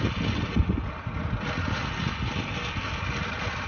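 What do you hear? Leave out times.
A steady rushing noise.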